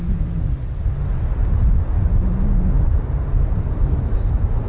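Low, uneven rumble of a tail-engined trijet jet airliner's engines as it rolls along the runway.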